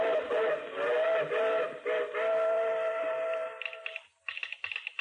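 Steam locomotive whistle sounding one long chord of several notes, wavering briefly a couple of times and cutting off about three and a half seconds in. A fast clatter of sharp clicks follows.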